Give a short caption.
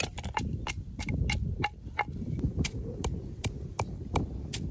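Wooden pestle pounding red chilies in a wooden mortar.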